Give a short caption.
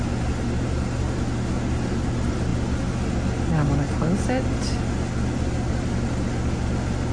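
A steady low mechanical hum, like a room fan or air conditioner, with a faint click or two from small jewelry pliers working wire loops.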